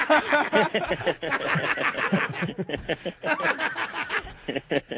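Several people laughing out loud. The laughter is loudest right at the start and carries on in waves of short, rapid bursts.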